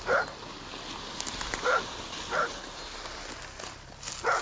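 A dog barking four times, short single barks at uneven intervals, over steady outdoor background noise.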